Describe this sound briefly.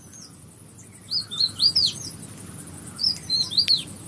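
Forest birds calling.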